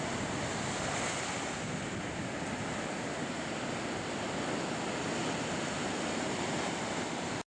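Ocean surf breaking and washing on the shore, a steady loud rush of noise that cuts out for about half a second near the end.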